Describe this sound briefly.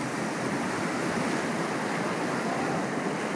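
White water rushing through a concrete artificial slalom course channel.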